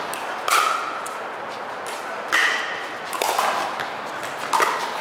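Pickleball paddles striking the hollow plastic ball during a rally: about five sharp pops, roughly a second apart.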